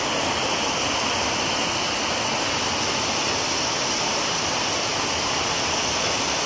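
Steady, even hiss with no distinct events and no speech: constant background noise.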